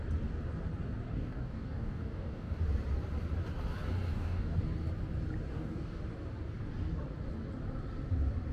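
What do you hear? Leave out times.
Busy city-street ambience: a steady low rumble of road traffic.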